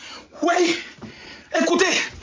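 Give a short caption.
A man's voice in three short, emotional vocal bursts with brief pauses between, the first after a short silence. These are exclamations rather than words the transcript caught.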